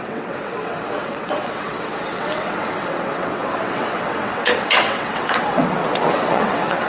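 Hand tools working a starter mounting bolt under a car: a socket, extension and ratchet clinking against metal in a few sharp, irregular clicks, the loudest pair about four and a half seconds in, over a steady background hiss.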